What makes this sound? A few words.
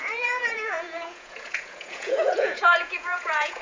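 child voice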